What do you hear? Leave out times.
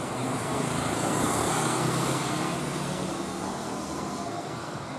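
Airbus A320neo's CFM LEAP-1A turbofan engines on a takeoff roll: a steady jet rumble that swells and eases in loudness several times.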